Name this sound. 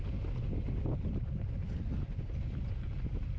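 wind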